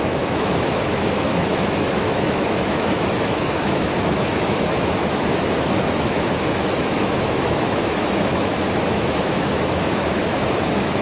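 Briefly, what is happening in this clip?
Waterfall pouring into a plunge pool: a steady, even rush of falling water that does not change.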